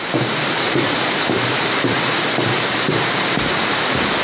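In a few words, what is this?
water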